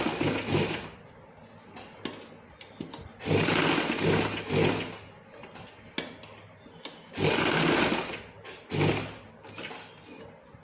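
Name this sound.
sewing machine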